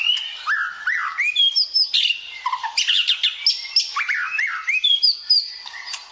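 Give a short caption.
White-rumped shama singing.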